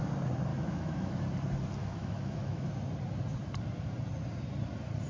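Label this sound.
motor vehicle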